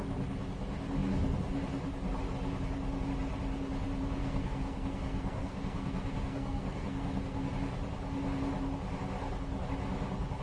train from munich to zurich, near buchloe
recorded june 7, 2008. - project: "hasenbrot - a private sound diary"